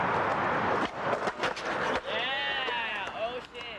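Skateboard noise: a steady scraping hiss for about the first second, then a few sharp clacks of the board. After that a person gives a long yell that rises and falls in pitch.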